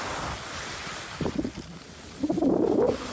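Wind rushing over the microphone during a fast downhill slide on snow, over a steady hiss of sliding on the piste. Two louder rushes come about one and a half seconds in and again from about two and a half to three seconds.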